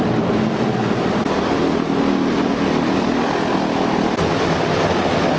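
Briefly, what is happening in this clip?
SR.N4 passenger hovercraft approaching under power: its four gas-turbine-driven propellers and lift fans running loud and steady.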